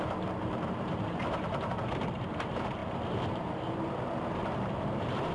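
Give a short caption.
Volvo Olympian double-decker bus heard from inside on the upper deck: its engine runs loudly and steadily under way. A faint whining tone climbs in pitch in steps as the bus picks up speed.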